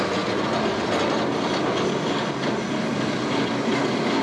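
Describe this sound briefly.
Vintage 1930s Lisbon tramcar running along the street.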